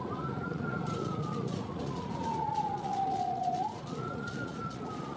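Escort vehicle's wailing siren: a quick rise then a long slow fall in pitch, twice, over steady street and engine noise.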